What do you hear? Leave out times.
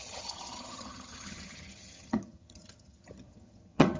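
A pint of beer being poured from a bar tap into a glass.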